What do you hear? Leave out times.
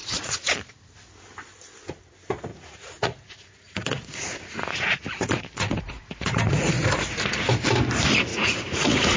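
Hand-handling noise.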